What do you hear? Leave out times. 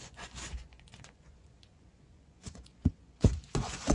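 Intermittent rustling and crinkling of MRE packaging being handled: a cardboard nutrition card and a plastic-foil crackers pouch.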